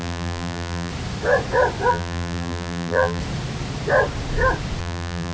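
A small dog yapping: about seven short, high-pitched barks starting about one and a half seconds in, the first three in quick succession and the rest spaced out.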